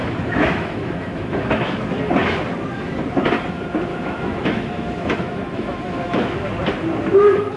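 Train running along the line, its wheels clacking over rail joints about once a second over a steady rumble, heard from aboard the train.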